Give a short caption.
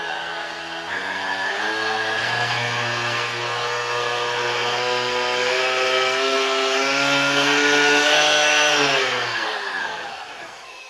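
Milwaukee ROS 150 E-2 corded random orbital sander running unloaded in the air.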